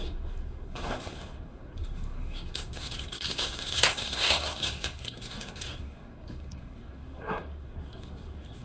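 Plastic wrappers of baseball card packs being torn open and crinkled, in repeated rustling bursts that are loudest about three and a half to four and a half seconds in, then die down.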